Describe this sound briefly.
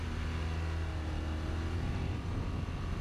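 Sport motorcycle engine under hard acceleration on track, its pitch climbing and dropping back several times at upshifts.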